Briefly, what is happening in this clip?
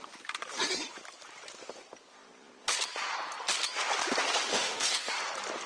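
Three shotgun shots at a duck flying overhead.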